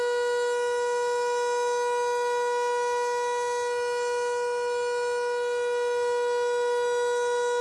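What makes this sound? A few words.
siren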